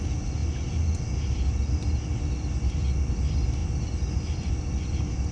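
Night insects, crickets or similar, chirring in a steady high-pitched drone over a continuous low rumble.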